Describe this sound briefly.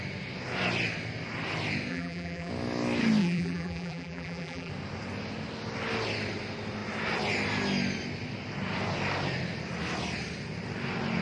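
Road traffic, with motorcycles and cars passing one after another over a steady hum.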